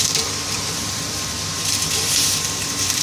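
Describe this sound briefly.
Kothimbir vadis (gram-flour and coriander squares) sizzling steadily in shallow oil in a nonstick frying pan, with a few short clicks as tongs turn the pieces over.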